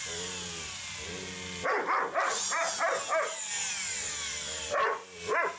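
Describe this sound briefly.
Husky barking in several bursts of quick, sharp barks, with lower drawn-out vocalising between the bursts.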